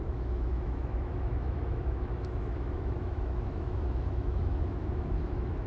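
Steady low rumble of outdoor background noise, with a faint steady hum and a few light clicks.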